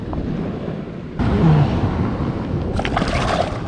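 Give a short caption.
Surf washing onto a sandy beach, with wind buffeting the microphone.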